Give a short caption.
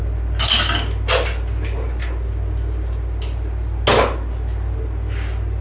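Short, scattered bursts of rustling and scraping, about seven in all, as artificial pine stems are pushed and worked into a candle ring built on a metal frame. A steady low hum runs underneath.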